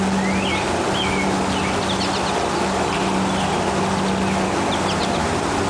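Small wild birds chirping in short rising calls, in a few scattered bursts, over a steady low hum and outdoor background noise.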